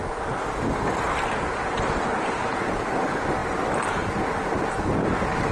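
Wind buffeting an action camera's microphone on a moving bicycle: a steady, dense rushing rumble with a few light clicks.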